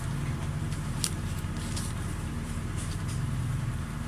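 A steady low mechanical hum with an even buzz, and a few faint clicks over it.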